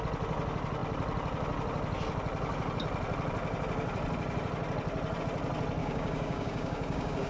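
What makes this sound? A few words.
boat engine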